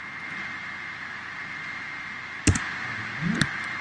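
Steady microphone hiss with a thin high whine. Two sharp clicks about a second apart, two-thirds of the way in, from a computer mouse clicking while modeling, with a brief low murmur just before the second click.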